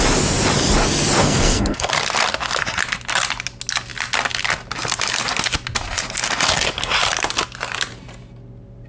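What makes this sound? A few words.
masking tape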